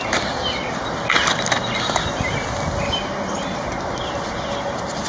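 Footsteps and light taps on a concrete slab as a flexible urethane concrete stamp is set down and slid into place, with one sharp click about a second in, over steady outdoor background noise.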